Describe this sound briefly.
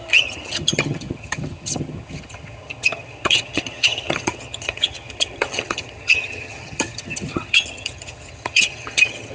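Tennis balls struck by rackets and bouncing on an outdoor hard court during practice rallies: a string of sharp pops at irregular spacing.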